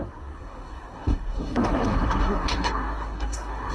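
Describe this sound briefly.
Ford Indy four-cam V8 in a 1966 Mustang race car.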